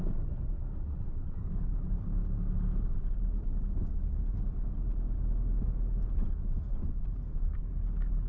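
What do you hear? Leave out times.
Steady diesel engine and road noise of a Mercedes-Benz Sprinter van being driven, heard from the cab.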